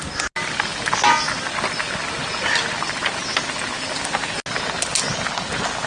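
Fish and papaya curry simmering in a karahi over a wood fire: a steady soft crackle and sizzle with small ticks. A sharp metal clink with a short ring about a second in.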